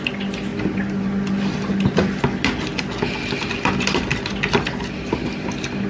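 A spoon clicking and tapping against a bowl in irregular strokes, a few per second, as egg yolks and a whole egg are stirred together, over a steady low hum.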